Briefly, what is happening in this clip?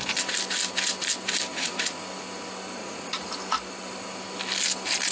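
A small metal screwdriver scraping and prying at the corroded base plate of a Sony Walkman cassette mechanism, under a riveted lever, in several bursts of quick back-and-forth strokes. It is scouring out the corrosion that the repairer takes for the cause of the jammed play mechanism.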